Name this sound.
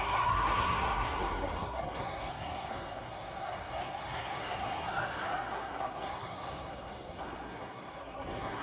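voices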